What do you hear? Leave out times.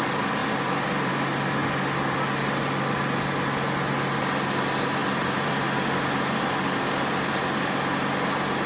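A motor vehicle's engine running at a steady speed, with a constant low hum.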